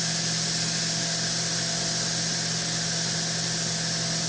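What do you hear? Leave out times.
Instant Pot electric pressure cooker's steam release valve hissing steadily during a quick release, venting the pressurised steam. The hiss slowly eases off as the pressure drops.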